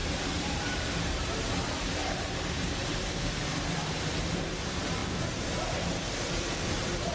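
Narrow-gauge steam locomotive venting steam low at its front end: a loud, steady hiss. Crowd voices murmur underneath.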